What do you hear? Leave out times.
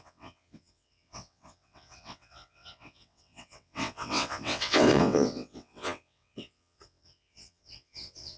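Wooden observation hive's door being worked loose and pulled open where the bees have glued it shut with propolis: a series of separate scrapes, creaks and knocks of wood.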